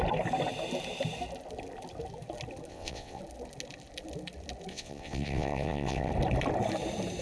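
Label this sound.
scuba bubbles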